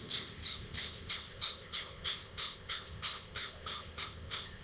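Cicadas chirping in a steady rhythm of about three hissing pulses a second.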